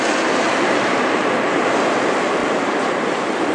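Steady rushing background noise of an indoor curling ice hall, even and unbroken, with no distinct knocks or brushing strokes standing out.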